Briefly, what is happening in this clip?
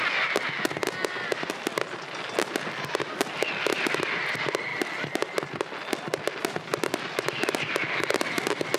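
Fireworks display in a dense barrage: aerial shells bursting and crackling in rapid, unbroken succession.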